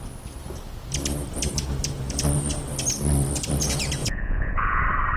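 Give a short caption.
Hummingbirds hovering at a feeder: low wing hum with sharp, high chip notes and clicks.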